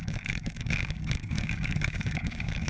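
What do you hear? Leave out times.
Mountain bike riding down a loose rocky track: a constant low rumble with dense rattling and knocking as the tyres and frame go over the stones.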